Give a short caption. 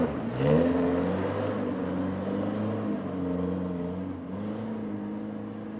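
Car engine revving as the car pulls away across snow.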